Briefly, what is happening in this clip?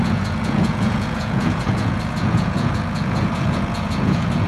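Ford 7000 tractor's four-cylinder diesel engine running steadily as it pulls a Massey Ferguson 124 square baler through the hay, with the baler working behind it.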